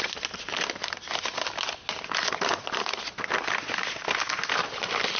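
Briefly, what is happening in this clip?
Crinkling and rustling of a piston ring set's packaging being opened and handled.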